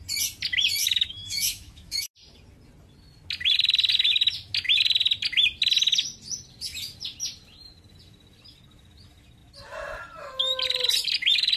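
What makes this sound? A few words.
tailorbird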